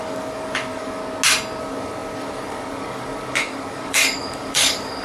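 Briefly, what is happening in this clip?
Hammer blows on a hand-held chisel set into red-hot steel on an anvil. About a dozen sharp ringing strikes come mostly in pairs with pauses between, and end in a quick cluster of lighter taps.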